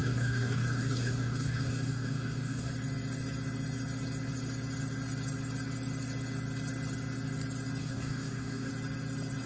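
Kitchen garbage disposal motor running steadily with a low hum, churning disposal cleaner tablets, while a thin stream of tap water runs into the sink.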